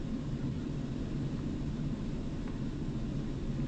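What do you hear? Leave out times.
Steady low hum and rumble of room noise, like an air-conditioning system running, with no distinct swallowing heard.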